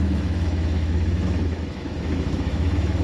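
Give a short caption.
Jeep Wrangler engine running at low revs while driving an off-road trail, its drone rising and falling.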